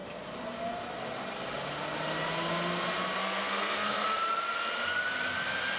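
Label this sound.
CNC router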